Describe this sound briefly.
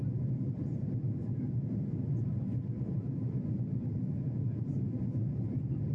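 Steady low rumble of an Airbus A330-300 airliner's engines and airflow heard from inside the passenger cabin on final approach.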